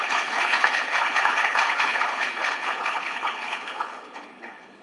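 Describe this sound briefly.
Audience applauding.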